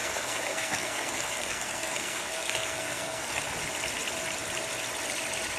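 Steady rush and trickle of pool water with light splashing as a child swims and kicks with fins, over a faint steady hum.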